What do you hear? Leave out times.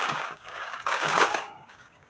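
Hands handling small metal clock parts, with irregular clinks, rattles and rustling as they sort through a plastic tub of parts and work on a cuckoo clock movement.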